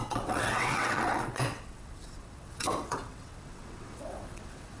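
A metal combination square being slid and set against a woodworking vise: a rubbing scrape for about a second and a half, then two sharp clicks.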